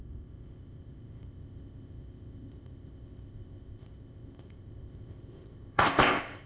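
Steel tweezers set down with a short metallic clatter about five and a half seconds in, followed by a smaller click a second later. Before that there are only faint small ticks of the tweezers working a connector inside the phone.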